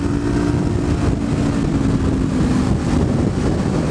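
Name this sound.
motorcycle engine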